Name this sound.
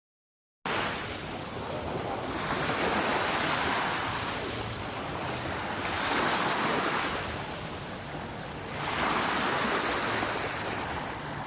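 sea waves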